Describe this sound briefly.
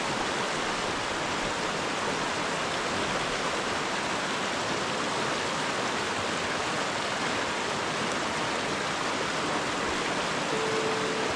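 Rushing creek water tumbling over rocks: a steady, even rush.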